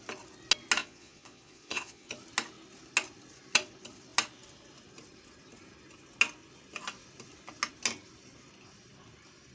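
A metal spoon clinking and scraping against a plate while stirring a coarse spice stuffing mix for green chillies: a dozen or so sharp, irregular clicks that stop about seven and a half seconds in.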